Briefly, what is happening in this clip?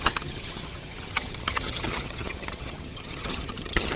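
Thin plastic bag crinkling and tearing as it is pulled open by hand, with irregular sharp crackles.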